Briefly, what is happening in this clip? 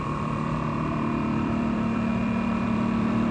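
Whip Mix VPMmini vacuum mixer running a timed mixing cycle: its built-in oil-less vacuum pump and paddle drive motor make a steady mechanical hum with several held tones. The lid O-ring has just been reseated, which should have restored vacuum to the bowl.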